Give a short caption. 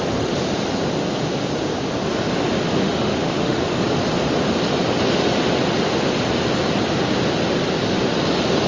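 Steady wash of beach surf with wind on the microphone.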